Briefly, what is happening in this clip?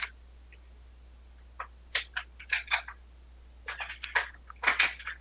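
A deck of sleeved Magic: The Gathering cards being shuffled by hand, the halves pushed together again and again: a run of short, irregular papery swishes and clacks.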